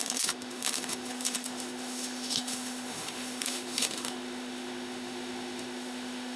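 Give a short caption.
A sealed photocard pack and a cardboard card holder being handled and opened: rustling and crinkling with sharp clicks and taps.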